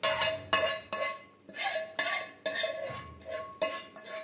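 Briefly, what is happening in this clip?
Steel spoon scraping and knocking against a frying pan, emptying hot ghee tempering onto pongal in a pressure cooker.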